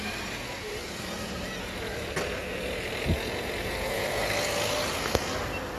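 Steady outdoor background noise with a few faint clicks and a low thump about three seconds in.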